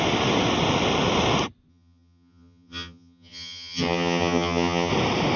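Butane torch lighter hissing as its jet flame burns the cut end of a rope to seal it. It lights with a click and hisses steadily for about two seconds, shuts off, then clicks and hisses again a couple of seconds later.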